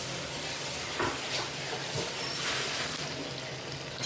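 A faint steady hiss with a few light clicks, then one sharp clink that rings briefly near the end.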